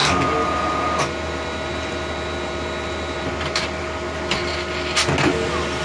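Oki printer running through its power-on cycle: a steady low motor hum, with a faint whine that stops with a click about a second in, and several more mechanical clicks around three and a half to five seconds in.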